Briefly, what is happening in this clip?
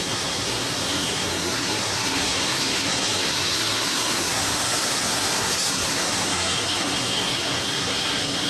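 São Paulo Metro Line 1 train at the platform, giving a steady rumble and hum.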